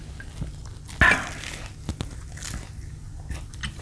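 Close-up eating sounds: one loud crunchy bite into crisp fried food about a second in, then quiet chewing and a few small clicks.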